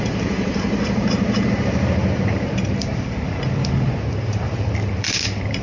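Screwdriver working the terminal screws on an electric iron's thermostat: small metal clicks and scrapes of loosening screws over a steady low hum, with a brief louder clatter about five seconds in.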